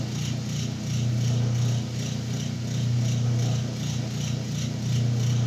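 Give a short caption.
Whirlpool top-load washing machine's motor humming steadily.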